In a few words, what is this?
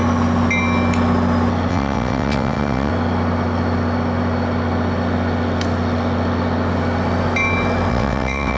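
train horn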